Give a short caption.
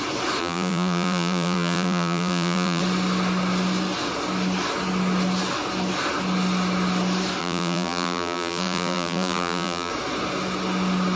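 Bradley Mediclinics Speedflow stainless-steel hand dryer switching on.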